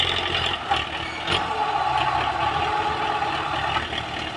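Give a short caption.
Old tractor's diesel engine running steadily as its front loader pushes into and lifts loose dirt.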